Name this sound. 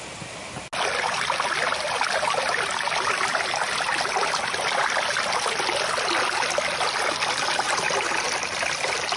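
stream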